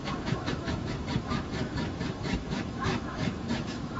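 Pencil scratching on paper in quick, even hatching strokes, about five a second, shading in cross-hatching. Faint.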